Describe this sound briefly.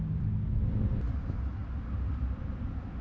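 Steady wind noise on the microphone.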